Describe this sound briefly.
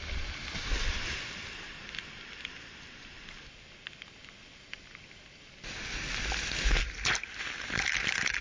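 Whitewater rushing and splashing around a kayak running rapids, heard close from a camera on the boat. The water swells into louder surges of spray several times, with scattered sharp slaps and clicks of water and paddle strokes.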